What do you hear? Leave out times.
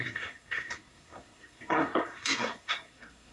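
A screwdriver working on the plastic housing of a fan remote-control receiver, unscrewing and prying it open: scattered clicks, scrapes and knocks of plastic.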